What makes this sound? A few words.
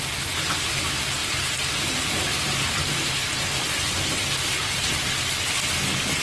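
frying food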